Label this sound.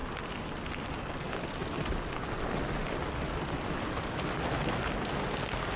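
bicycle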